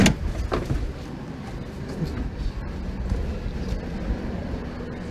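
A car door slams shut, followed about half a second later by a smaller knock. Then the steady low rumble of a car running is heard from inside the cabin.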